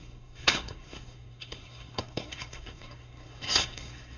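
Paperboard packaging being handled, with a few short rustles and scrapes as the inner box slides out of its printed sleeve; the loudest scrape comes near the end.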